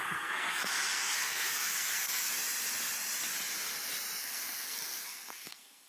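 DM-11 smoke pot burning with a steady hiss as it jets out smoke. The hiss sinks and fades out in the last second or so.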